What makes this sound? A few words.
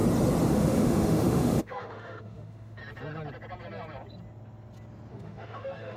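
balloon burner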